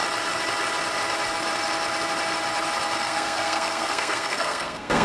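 Metal lathe running, a steady multi-tone whine from its motor and gearing as a tool turns down a small metal arbor. It cuts off abruptly near the end, giving way to a louder, even hiss.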